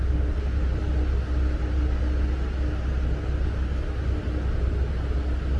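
Steady low rumble of a passenger ferry's engines under way, with a faint constant hum and an even hiss of wind and water over it.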